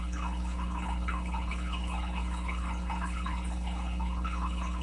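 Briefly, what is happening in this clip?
A steady low hum in a small tiled bathroom, with faint, scattered drips of water.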